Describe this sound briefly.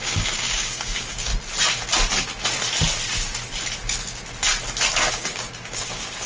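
Foil trading-card pack wrappers being torn open and crinkled by hand: a continuous run of sharp crackles and rustles.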